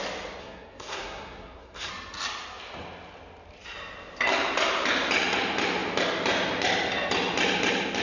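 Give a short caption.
A trowel scraping and slapping mortar onto the back of a ceramic skirting-tile strip in short separate strokes.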